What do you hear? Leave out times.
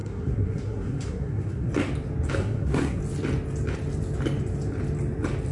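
Eating with the hand: fingers mixing and scooping chicken biryani rice on a plate, with moist chewing and mouth smacks.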